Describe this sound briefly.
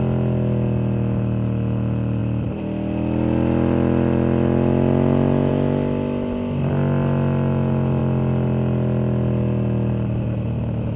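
Sport motorcycle engine heard while riding, its note falling slowly as the revs drop.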